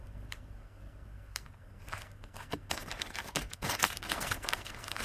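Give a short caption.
Plastic snack packaging crinkling in two bursts, with a few light ticks before them: a plastic biscuit bag being opened and its individually wrapped packets tipped out onto a plate.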